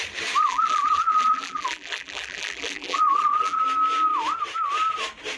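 A person whistling a warbling call in two long phrases to coax a racing pigeon down off the loft roof and inside, over a fast, even rattle.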